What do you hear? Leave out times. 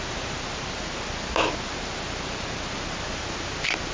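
Steady hiss of a small camcorder's microphone, with a few sharp handling clicks as the camera is moved.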